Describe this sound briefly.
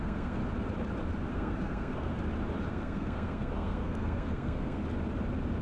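Sapporo Municipal Subway Namboku Line train running at speed through the tunnel on its rubber tyres, heard from inside the car: a steady, loud rumble.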